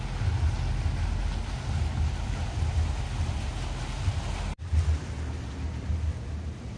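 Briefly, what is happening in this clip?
Steady outdoor ambient noise with a heavy, uneven low rumble, typical of open-air street ambience picked up by a handheld camera.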